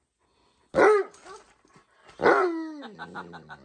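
A large dog barking twice, each bark a pitched call that slides down in pitch. A quick run of short laughs follows near the end.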